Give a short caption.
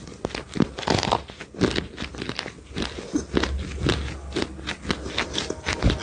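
Close-miked crunching bites and chewing of a thin, crisp snack, a dense run of sharp crackles with louder clusters as each new bite is taken.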